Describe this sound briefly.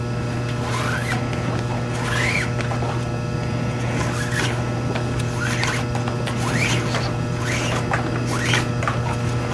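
550 nylon paracord being pulled through its loops and drawn tight around a wooden paddle handle.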